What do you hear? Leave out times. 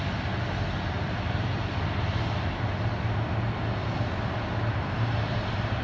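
Boeing 757 jet engines at taxi power: a steady rushing jet noise with a low hum underneath.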